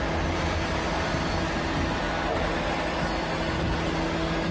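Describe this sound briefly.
Several robot vacuums running at once on a hardwood floor: a steady whirring hum of their motors and brushes.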